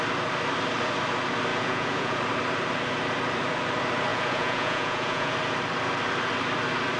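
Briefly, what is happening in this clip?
An engine running steadily at a fire scene, keeping a constant note throughout.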